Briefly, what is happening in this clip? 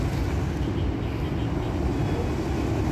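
Sea surf washing over and against concrete breakwater blocks: a steady rush of water, heavy in the low end.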